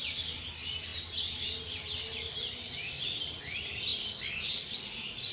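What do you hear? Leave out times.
A dense chorus of small birds chirping and twittering continuously.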